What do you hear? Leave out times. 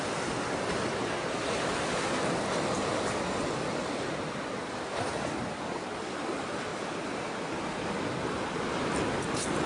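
Sea surf breaking on a rocky shore, a steady rushing wash that grows gradually louder, with a few faint clicks.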